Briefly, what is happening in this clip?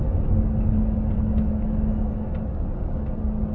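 Inside the cab of a Volvo FH truck cruising at about 58 km/h: steady engine drone and road rumble.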